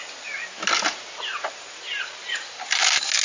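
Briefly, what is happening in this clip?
A gutted fish being washed and rubbed by hand in a basin of water.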